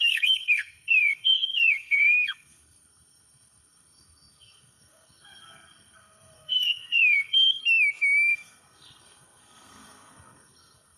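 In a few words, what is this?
magpie-robin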